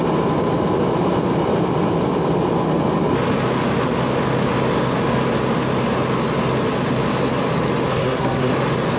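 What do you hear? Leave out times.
Fire truck's diesel engine running steadily, a constant loud mechanical drone.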